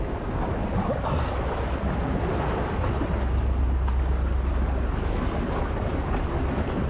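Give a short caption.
Wind buffeting the microphone in uneven gusts over a steady wash of sea waves.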